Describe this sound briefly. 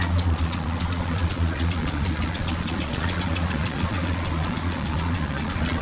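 Ignition coil firing repeatedly across a bolt-and-terminal test spark gap, driven by a test generator: a fast, even ticking of spark snaps.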